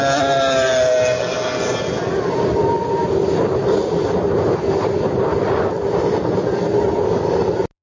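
Classic racing motorcycle passing close at speed, its engine note falling as it goes by. A rougher engine sound carries on afterwards and cuts off suddenly near the end.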